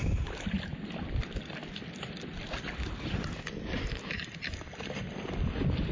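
Shallow creek water sloshing and splashing around a wader's legs and a gloved hand feeling through the water for a submerged beaver trap, with a few sharp splashy clicks about three and a half seconds in. A low rumble of wind on the microphone comes and goes.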